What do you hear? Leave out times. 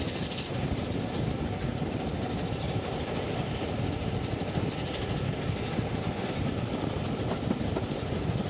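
Steam-hauled passenger train running steadily, heard from an open window of one of its carriages: the continuous noise of the coaches rolling along the rails.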